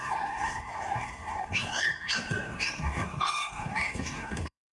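Bully-breed puppies whining and yelping. A drawn-out whine comes first, then a run of short, high yelps that drop in pitch. The sound cuts off suddenly near the end.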